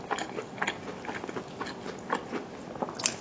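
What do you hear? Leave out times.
Close-miked biting and chewing of crispy Korean fried chicken. The crust gives sharp, loud crunches in irregular clusters, with quieter chewing in between.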